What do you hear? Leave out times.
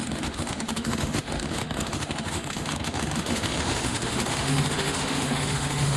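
Supercharged V8 engine of a modified pulling tractor running at idle through open exhaust stacks.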